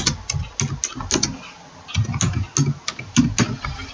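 Typing on a computer keyboard: a quick run of key clicks, each with a soft thud, broken by a brief pause about one and a half seconds in.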